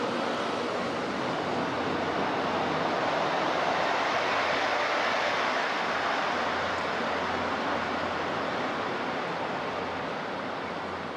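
Korail Saemaeul-class passenger train passing close by at speed: a steady rush of wheels on rail over a low hum. It is loudest about halfway through as the rear power car goes by, then eases off as the train clears.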